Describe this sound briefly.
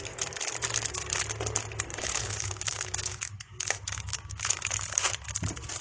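A clear plastic bag full of small Lego pieces being handled and squeezed: the plastic crinkles while the loose bricks click and shift inside.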